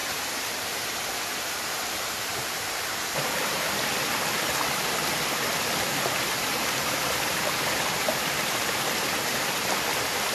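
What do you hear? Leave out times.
Stream water rushing steadily.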